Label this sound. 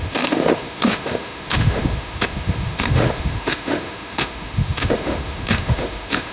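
chopping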